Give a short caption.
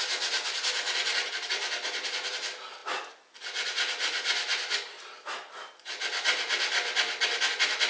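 Rolled sandpaper rubbed by hand over the coped end of primed MDF base trim, smoothing the coping-saw cut.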